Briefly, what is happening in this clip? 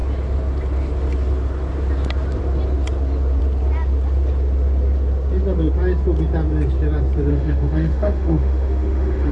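Indistinct voices over a steady low rumble.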